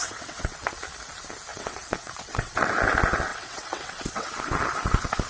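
A flat metal spatula scraping and knocking against a kadai while stirring boiled gular (cluster fig) pieces frying in mustard oil with onions, with a quiet sizzle beneath. A loud sizzle from the figs hitting the hot oil stops just after the start.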